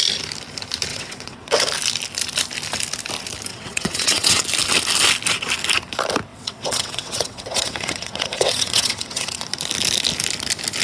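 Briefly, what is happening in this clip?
Thin clear plastic wrapping crinkling and rustling in irregular bursts, with a few sharp clicks in between.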